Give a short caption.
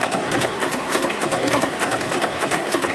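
The chest light mechanism of the original Robby the Robot prop running, making a rapid, even mechanical clatter of clicks.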